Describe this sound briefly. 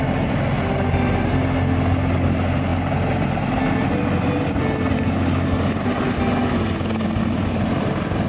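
Large multi-blade military heavy-lift helicopter of the CH-53 type, flying low over the surf and setting down on a beach. Its rotor and turbines make a loud, steady din that does not let up.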